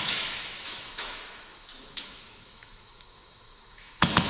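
Airsoft gun fire: the echo of a burst fades at the start, a few single sharp cracks follow, and near the end comes a rapid burst of about six shots.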